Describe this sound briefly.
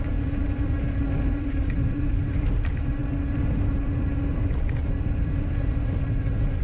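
Wind rushing over a bike-mounted GoPro's microphone while riding along a paved path, a loud, steady rumble with a constant hum running through it and occasional faint ticks.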